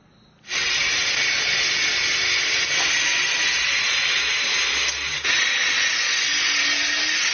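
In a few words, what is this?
electric drill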